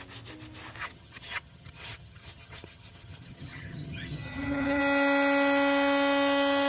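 Sandpaper rubbed by hand over bare wood in faint scratchy strokes. About halfway through, a Black & Decker electric sander starts and runs with a steady high-pitched hum, fitted with 240-grit paper for the final smoothing sand.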